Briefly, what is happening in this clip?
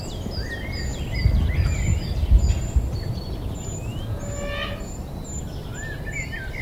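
Several small songbirds singing and chirping at once, with quick repeated high notes and short trills over a steady outdoor background.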